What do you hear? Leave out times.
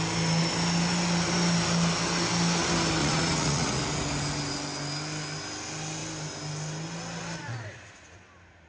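Turbocharged diesel pulling tractor's engine running at high revs under load.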